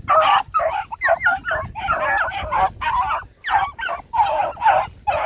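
A pack of beagles baying in overlapping voices while running a wounded rabbit, repeated calls about twice a second with no break.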